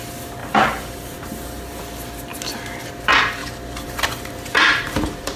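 Three short handling noises, knocks and rustles of things moved on a table, about a second, three and four and a half seconds in, over a faint steady hum.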